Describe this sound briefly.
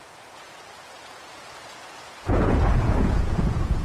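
Steady rain.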